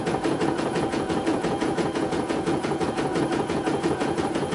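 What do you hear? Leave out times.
CNY E900 computerized embroidery machine stitching a design: a steady run of rapid, even needle strokes as the hoop moves under the needle.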